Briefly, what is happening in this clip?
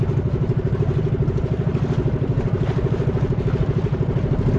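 Small engine of a motorized outrigger boat (bangka) running steadily at cruising speed.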